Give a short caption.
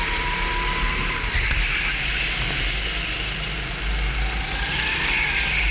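Racing kart engine heard on board at full race pace.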